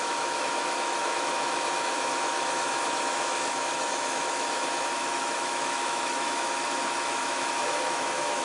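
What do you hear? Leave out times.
Matsuura MAM-600HF-PC-2 CNC horizontal machining center running with its spindle head traversing: a steady mechanical hum and hiss with a constant whine.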